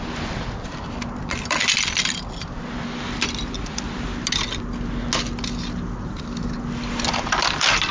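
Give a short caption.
Thin sheets of ice cracking and clinking as gloved hands break them off the twigs of an ice-coated sapling.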